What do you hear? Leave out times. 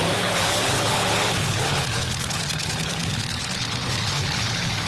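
Demolition derby car engines running loud and revving hard through open exhaust stacks.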